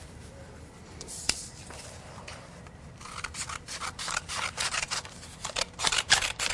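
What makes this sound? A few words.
paper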